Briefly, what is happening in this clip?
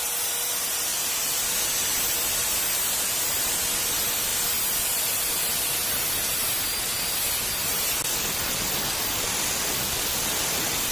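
Trim-router spindle of a homemade CNC router running at high speed, its 2 mm straight bit engraving a pocket into a foam sheet. It makes a loud, steady hiss.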